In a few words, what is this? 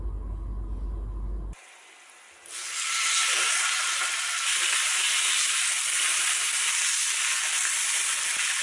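frying food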